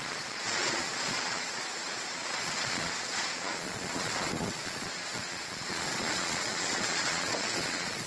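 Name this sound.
rainstorm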